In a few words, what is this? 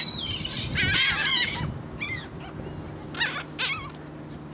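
gull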